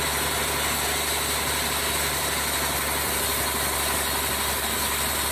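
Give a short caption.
Vertical band sawmill running steadily, its blade sawing lengthwise through a large trembesi (rain tree) log into slabs. Steady machine hum under the sawing.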